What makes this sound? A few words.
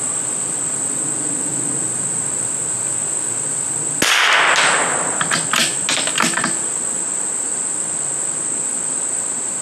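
rifle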